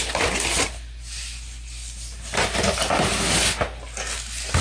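Cardboard toy boxes being handled and moved, giving scattered knocks, taps and rustles of packaging, over a low steady hum.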